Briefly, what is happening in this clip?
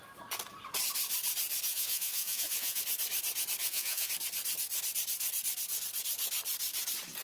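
A cloth pad rubbed rapidly back and forth over a steel butcher's knife blade lying on wooden planks.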